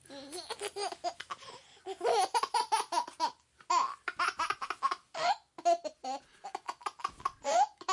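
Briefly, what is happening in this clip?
A baby laughing in repeated high-pitched bursts.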